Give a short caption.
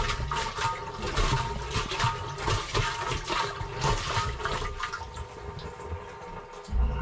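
Water splashing and sloshing inside a front-loading washing machine's drum, heard from within the drum, with many small splashes.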